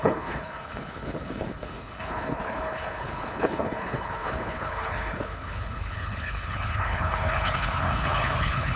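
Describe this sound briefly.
Diesel freight locomotive horn sounding long blasts as the train approaches a grade crossing, over a rumble of engines and wheels that grows louder.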